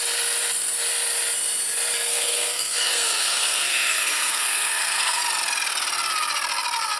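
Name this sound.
mitre saw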